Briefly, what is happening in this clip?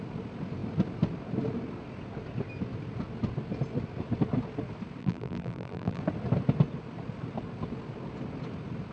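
Train running along the track: a steady rumble of wheels on rail.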